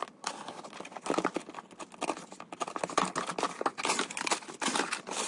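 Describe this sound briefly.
Packing tape on a corrugated cardboard box being slit and torn and the box flaps pulled open: a run of irregular scratching and tearing noises.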